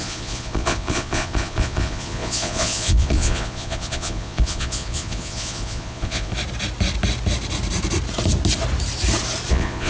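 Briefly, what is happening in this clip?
Pencil drawing on paper: faint, rapid scratching in many short strokes, with a few louder strokes scattered through.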